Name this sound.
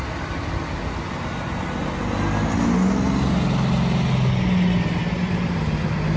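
lorry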